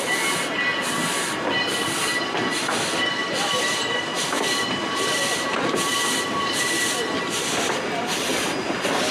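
Railroad cars of a slow-moving excursion train, a wooden caboose and an open-air coach, rolling past: wheels click over the rail joints about once a second, with a faint steady squeal. A rhythmic hiss pulses about twice a second behind them.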